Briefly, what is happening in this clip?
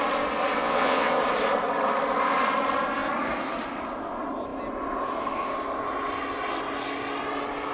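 Turbine engine and rotors of a radio-controlled Bell 429 scale helicopter, running steadily in flight. The whine's pitch sweeps down and back up several times as the model flies past.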